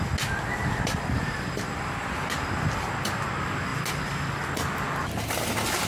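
Hoe blade chopping into soil and manure, a faint series of sharp strikes about every half second to a second.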